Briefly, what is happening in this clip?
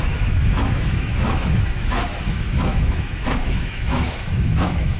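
Strasburg Rail Road steam locomotive No. 90, a 2-10-0 Decapod, working its train.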